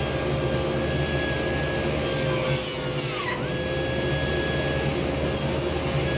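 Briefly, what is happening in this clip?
Table saw running and ripping spalted maple into strips: a steady motor and blade whine under the hiss of the cut.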